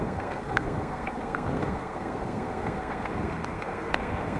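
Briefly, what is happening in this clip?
Wind rushing over an action camera's microphone and bicycle tyre noise while riding, with scattered small clicks and rattles.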